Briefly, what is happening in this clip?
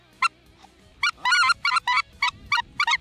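Hand-held goose call blown in short honks.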